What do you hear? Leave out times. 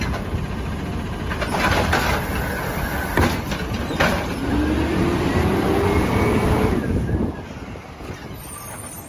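Peterbilt 320 automated side-loader garbage truck's engine running as it approaches and pulls up to the curb, with short brake squeals and sharp air-brake hisses.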